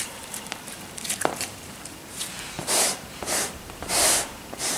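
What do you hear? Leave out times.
Store-bought slime mixed with old makeup being kneaded and pressed by hand.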